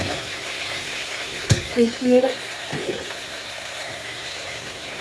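Steady sizzling hiss of food frying in hot oil. A single sharp click comes a little under one and a half seconds in, followed by a brief faint voice.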